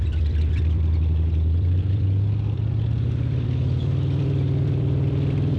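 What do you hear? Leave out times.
M3A1 Stuart light tank running across a field, its engine note steady.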